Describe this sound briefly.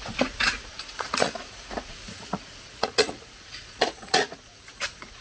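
Utensils clinking and knocking against a cooking pot in about a dozen irregular strikes while a soup is being prepared.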